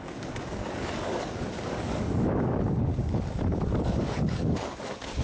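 Skis hissing and scraping over packed snow on a fast descent, with wind rushing over the microphone; the noise swells and eases as the skier turns.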